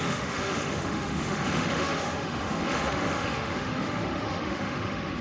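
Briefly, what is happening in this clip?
Airbus A319's CFM56 turbofan jet engines running as the airliner lands and rolls out along the runway.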